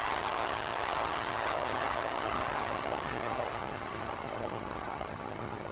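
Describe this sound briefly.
OO gauge model train, a diesel locomotive hauling a rake of coaches, running on the layout's track.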